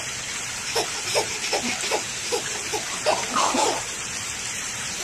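Baby giggling in a run of short bursts of laughter from about half a second in to about three and a half seconds in, over a steady background hiss.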